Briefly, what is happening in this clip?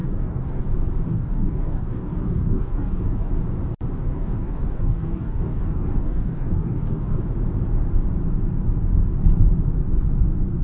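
A car driving along a road: the steady low rumble of tyres and engine.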